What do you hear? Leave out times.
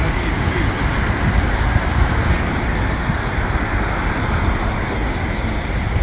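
Steady outdoor rumble of road traffic and running vehicle engines.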